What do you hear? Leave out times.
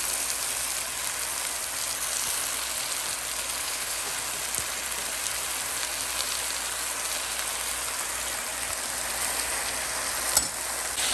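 Red amaranth greens (lal bhaji) frying in a metal pan, a steady sizzle.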